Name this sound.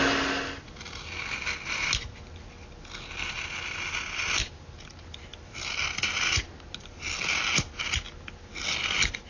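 knife sharpener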